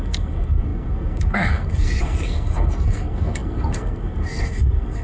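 Someone eating cooked lobster meat close to the microphone: scattered wet mouth clicks and a short vocal sound about one and a half seconds in, over a steady low rumble.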